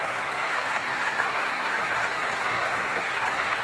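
An audience applauding steadily, with continuous dense clapping from many hands.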